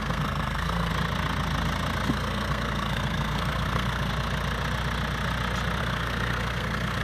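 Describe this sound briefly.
Tractor diesel engine running steadily at low speed while one tractor tows another.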